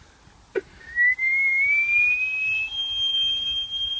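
A person whistling one long note that slides slowly upward, then steps up to a higher pitch and holds it, after a brief click just before it begins.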